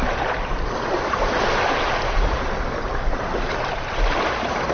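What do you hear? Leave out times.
Ocean surf washing and surging in waves, with heavy low rumbling in the swells.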